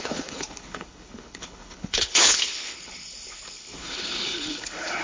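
A few light clicks, then a pull-tab can cracked open about two seconds in with a loud sharp pop and hiss, the loudest sound here. From about four seconds in there is a steadier breathy hiss as air is drawn in from the can.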